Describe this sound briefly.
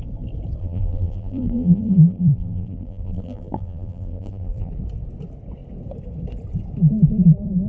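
Underwater sound picked up by a GoPro in its housing while snorkelling.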